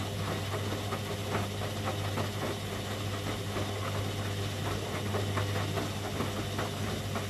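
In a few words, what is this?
washing machine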